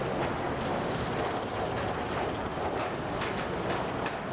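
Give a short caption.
Boeing 737-500's CFM56-3 turbofan engines passing overhead: a steady, loud jet noise.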